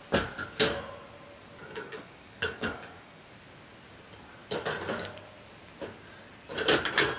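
Wire-and-plastic bird cage parts clicking and rattling as they are handled and fitted together: scattered light taps, the sharpest click about half a second in, and a busier run of clicks near the end.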